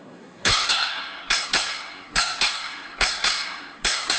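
Utensils knocked on plates in a steady beat: five pairs of sharp knocks with a short ringing tail, one pair a little under every second.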